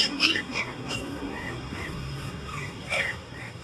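Young puppy whimpering and yelping while it is given an injection: a quick run of high, falling cries in the first second, then fainter, scattered whines.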